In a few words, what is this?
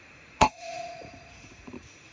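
air rifle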